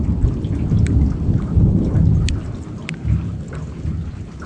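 Thunder rumbling low and continuously through a rainstorm, easing off about halfway through, with a few sharp raindrop ticks close by.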